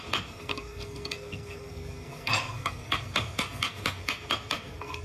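Wooden paintbrush handles clacking against one another and against wood as they are handled and gathered: three sharp knocks near the start, then a quick run of about ten knocks, roughly four a second, that stops shortly before the end.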